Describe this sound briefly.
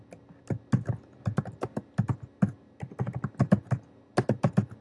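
Typing on a computer keyboard: quick runs of keystrokes with brief pauses between words.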